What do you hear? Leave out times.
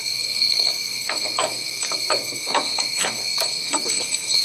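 Irregular metal clinks and taps as the injector rocker lever assembly is handled and set down onto a Cummins ISX cylinder head.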